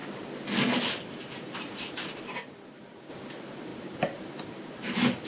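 Kitchen knife chopping leeks on a cutting board: a few separate, irregularly spaced knocks over several seconds.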